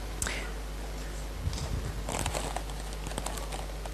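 A foil chip packet being handled, with faint, irregular crinkling rustles through the second half. A single sharp click comes about half a second in.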